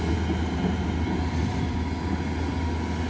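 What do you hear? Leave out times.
Caterpillar tracked hydraulic excavator working in wet mud, its diesel engine running with a steady deep drone. A few faint knocks come through now and then.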